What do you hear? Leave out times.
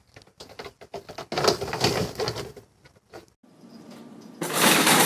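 A fabric pet play tunnel rustling and crinkling as an animal scrambles through it.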